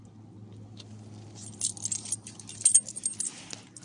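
Metal tags on a dog's collar jingling in two short bursts, about two and three seconds in, as the dog wriggles and gets up off the pavement, over a low steady hum.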